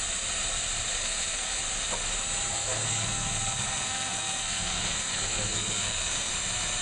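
Power drill running steadily with a high motor whine, boring a starter hole through an LED light panel. The pitch dips briefly near the end and picks up again.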